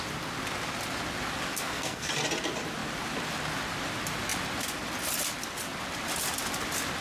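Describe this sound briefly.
Steady hiss with scattered clicks and rustles as chopped squirrel meat is handled on a banana leaf.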